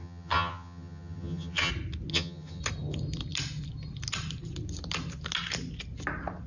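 Slime being worked by hand, giving about ten sharp pops and clicks at irregular intervals as trapped air bursts.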